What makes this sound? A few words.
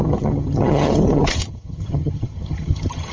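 shotgun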